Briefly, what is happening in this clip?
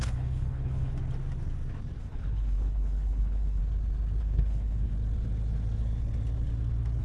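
Heavy truck's diesel engine running steadily, heard from inside the cab while driving.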